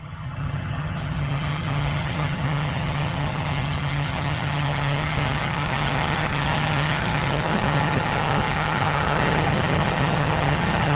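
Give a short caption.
2016 Isuzu NRR's four-cylinder turbodiesel idling steadily, heard close up over the open engine bay.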